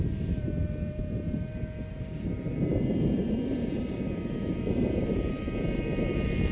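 Radio-controlled Su-37 model jet in flight, its motor giving a steady whine of several high tones. A heavy low rumble of wind on the microphone is louder than the whine.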